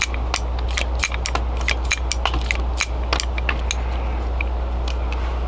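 Heritage Rough Rider single-action .22 revolver with its hammer at half cock, its cylinder clicking as it is turned by hand to unload spent .22 Magnum cases. The clicks are sharp and irregular, two or three a second, and thin out to a few faint ticks about three and a half seconds in.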